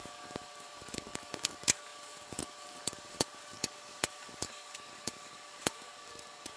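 Socket wrench clicking as it backs out the oil pan bolts on a BMW R90/6 airhead: sharp clicks, irregular at first and then about two or three a second, over a faint steady hum.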